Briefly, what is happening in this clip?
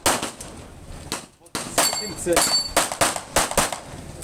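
Pistol shots in rapid pairs and strings, fired in competition, with short breaks between groups. Some hits leave a brief metallic ring from steel targets.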